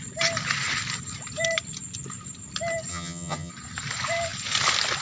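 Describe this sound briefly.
Water hyacinth rustling and water splashing as hands and legs push through a marsh.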